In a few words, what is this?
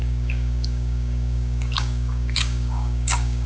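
chewing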